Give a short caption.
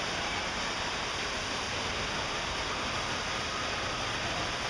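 FlowRider surf simulator's pumped sheet of water rushing steadily up the ride surface: a loud, even rushing noise that stays the same throughout.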